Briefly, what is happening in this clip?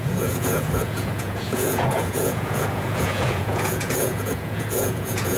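Pencil sketching on sketchbook paper: many short scratching strokes in quick, irregular runs with brief pauses between them.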